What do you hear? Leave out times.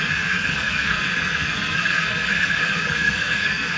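Small battery-powered facial cleansing brush running against the skin, a steady buzzing whine that holds the same pitch throughout.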